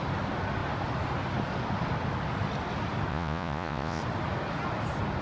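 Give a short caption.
Steady rush of wind mixed with the hum of busy highway traffic far below.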